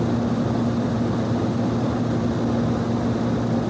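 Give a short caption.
Steady drone of a small propeller airplane's engine and propeller heard from inside the cockpit in flight, an even rushing noise with a constant low hum.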